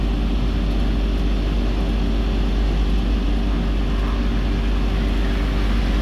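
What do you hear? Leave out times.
Steady low rumble of engine and tyres on the road, heard from inside a moving car's cabin.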